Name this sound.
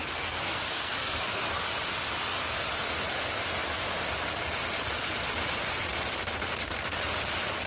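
firecrackers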